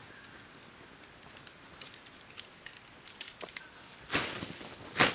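Tent fabric being handled and shaken out as a backpacking tent is taken down: light rustles and small clicks, then several loud whooshes of the fabric being flapped in the last two seconds.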